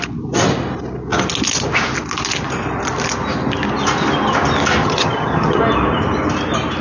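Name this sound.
dog chewing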